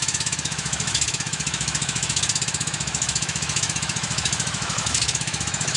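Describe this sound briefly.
Inboard engine of a 22-foot bangka outrigger fishing boat running steadily under way, with water splashing against the hull and wind through choppy waves.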